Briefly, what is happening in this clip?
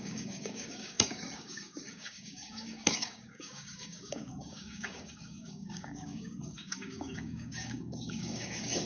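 Metal spoon and fork clinking and scraping against a plate a handful of times, with chewing and mouth sounds of eating in between.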